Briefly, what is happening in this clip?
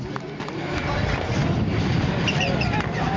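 Rallycross car engines running hard and drawing nearer.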